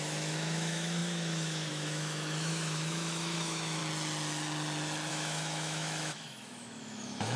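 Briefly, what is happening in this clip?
Turbocharged diesel engine of a John Deere Altered Farm pulling tractor running loud at full throttle, dragging the sled in a steady, slightly wavering drone.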